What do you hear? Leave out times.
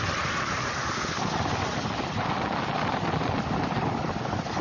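Shallow surf washing up the sand, with wind buffeting the microphone.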